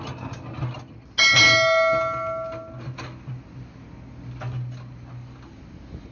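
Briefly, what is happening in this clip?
JCB 205 tracked excavator's diesel engine running steadily as its bucket digs a trench in stony ground, the bucket knocking and scraping on stones several times.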